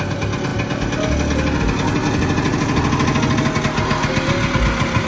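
Piaggio Ape 50 three-wheeler's small two-stroke engine running as the truck, carrying a full load of rubble, drives up and past. It grows louder about a second in as the truck draws close.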